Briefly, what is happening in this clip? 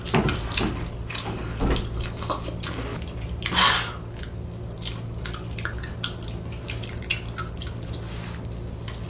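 Close-miked eating of nacho-cheese-covered fried chicken.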